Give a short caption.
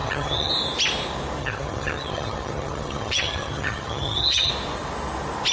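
Small birds calling over and over.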